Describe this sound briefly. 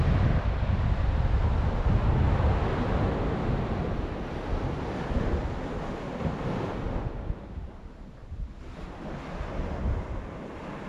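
Sea surf washing onto a sandy beach, mixed with wind buffeting the microphone as a low rumble.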